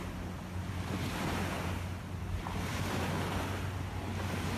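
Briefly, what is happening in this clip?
Outdoor ambience.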